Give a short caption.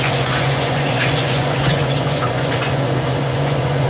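Bacon and eggs frying in two pans, a steady sizzle of bubbling grease with frequent sharp crackles and pops, over a low steady hum.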